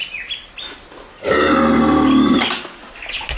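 A farm animal calls once, a pitched call lasting a little over a second that is the loudest sound here. A few high bird chirps come before it, and a couple of short knocks follow near the end.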